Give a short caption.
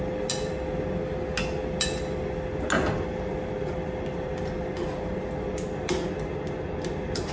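A fork clinking and tapping against a ceramic plate and a metal frying pan, a dozen or so scattered clicks, as cooked meat cutlets are moved one by one into the pan of sauce. A steady low hum runs underneath.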